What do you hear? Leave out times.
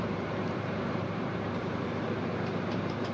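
Large coach bus idling close by: a steady engine hum and noise.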